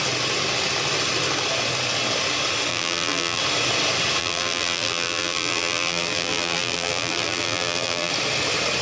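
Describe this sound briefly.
Hand-held electric mixer running steadily, its twin beaters whipping thin pandan cake batter in a stainless steel bowl.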